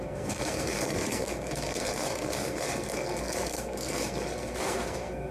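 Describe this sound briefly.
Clear plastic bag crinkling and rustling as it is handled.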